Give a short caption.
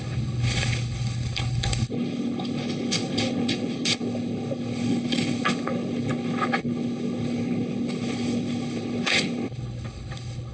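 Hands handling a clear acrylic alignment gauge and RC truck parts: scattered light clicks and taps.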